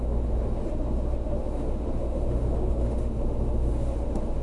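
Steady low drone of the ferry Kitakyushu II's engines and machinery carried through the ship, with a few faint clicks on top.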